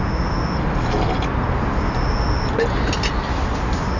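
A steady low rumble and hiss of background noise, with a few light clinks of a metal spoon against a bowl about three seconds in. A thin high tone comes and goes three times over it.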